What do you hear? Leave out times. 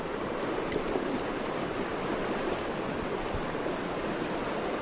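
Shallow mountain river running over stones close by: a steady, even rush of water.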